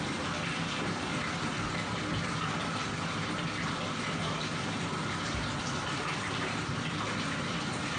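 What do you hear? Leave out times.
Bathtub tap running water steadily into the tub.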